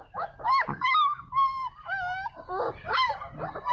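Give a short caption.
Bully kutta puppies whining and yipping while they wrestle in play: a quick run of short, high whimpers that slide up and down in pitch.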